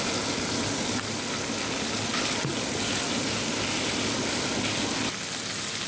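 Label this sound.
frying pan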